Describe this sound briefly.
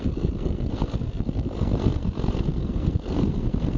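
1955 Piper Pacer's engine running at low power, its propeller turning, as the plane taxis over corn stubble. Heavy wind noise on the microphone.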